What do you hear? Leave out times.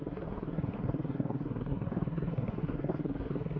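Rescue helicopter's rotor and engine running steadily with a pulsing rotor beat.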